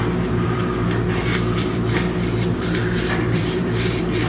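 Handheld metal apple corer pushed and twisted through a peeled Honeycrisp apple: faint, irregular scraping and rubbing over a steady low hum.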